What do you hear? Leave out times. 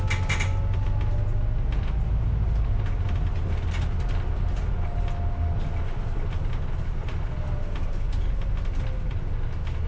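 Service bus driving along a town street: a steady low engine rumble with a faint whine that glides up and down as it speeds up and slows, and scattered rattles and creaks from the bodywork.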